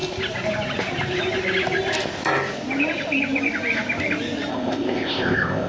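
Small birds chirping in a busy stream of short, quick calls, thickest in the middle of the stretch, with one sharp knock about two seconds in. The sound breaks off abruptly just before the end.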